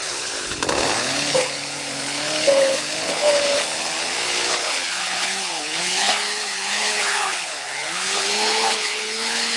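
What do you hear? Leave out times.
Two-stroke chainsaw cutting into a painted panel. The engine note wavers and dips under load.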